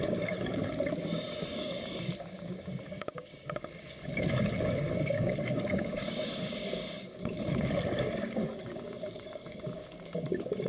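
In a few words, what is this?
scuba regulator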